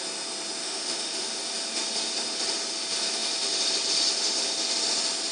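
Emco Compact 5 CNC lathe taking the final finishing cut in 6082-T6 aluminium: a steady hiss of the cut over the whine of the spindle drive, growing a little louder from about one and a half seconds in as a fine ribbon of swarf comes off the tool.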